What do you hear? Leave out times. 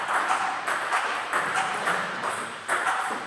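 Table tennis ball clicking off bats and tables in a rally, sharp irregular clicks that echo in the sports hall.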